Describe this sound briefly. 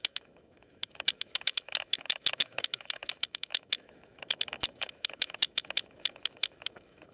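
Mountain bike ridden over rough, rocky dirt singletrack: rapid, irregular clicks, knocks and rattles as the bike and camera are jolted by the trail surface.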